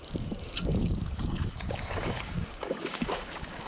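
Wind buffeting the camera microphone over rushing river water, with a few short sharp splashes as a hooked trout is drawn in close.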